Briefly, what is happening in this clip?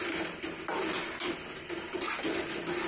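Flat metal spatula scraping and knocking against a metal wok as semolina is stirred and roasted in ghee, with irregular scrapes and clinks several times.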